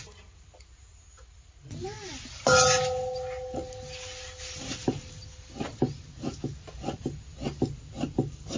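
A knife chopping raw pork on a wooden chopping board: short sharp strokes, about three a second, from about four and a half seconds in. Near two and a half seconds in, a single loud metallic clang rings on for about two seconds.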